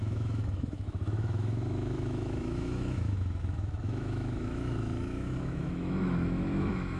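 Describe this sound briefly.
Honda sport ATV's single-cylinder four-stroke engine running steadily at low to middling revs.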